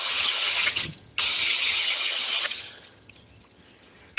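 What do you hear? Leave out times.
Hose-end foam gun spraying soapy car-wash solution onto a car's body panels: a hiss of spray in four bursts with short breaks between.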